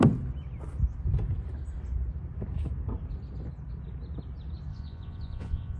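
A pickup truck's driver door clicks open, followed by a louder thump and a few smaller knocks as someone climbs into the cab. Faint bird chirps follow over a low outdoor rumble.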